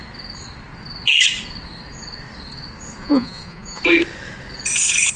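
Crickets chirping faintly in short repeated trills, with a few brief sharp sounds over them, the loudest about a second in.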